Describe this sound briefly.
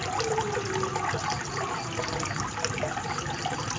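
Small waterfall spout pouring from stone steps into a koi pond: steady splashing and trickling of falling water.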